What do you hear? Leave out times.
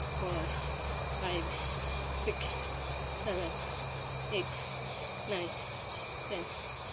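A chorus of insects trilling steadily and high-pitched in the garden vegetation.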